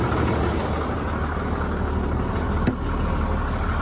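Diesel pickup truck engine idling steadily after a cold-weather start, with a single sharp click about two and a half seconds in.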